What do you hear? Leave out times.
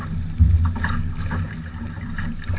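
Water rushing and slapping along a sailing trimaran's hull.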